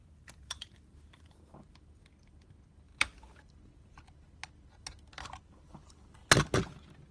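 Scattered small clicks and taps of a die-cast model car's body and plastic chassis parts being handled and worked apart, with a louder cluster of clacks about two-thirds of the way through.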